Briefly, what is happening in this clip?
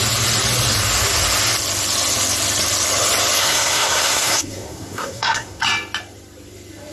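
Onion and mutton masala sizzling in a frying pan while it is stirred with a spoon, with the occasional click of the spoon against the pan.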